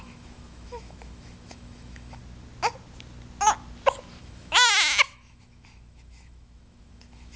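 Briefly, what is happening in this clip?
Three-month-old baby cooing in short bursts.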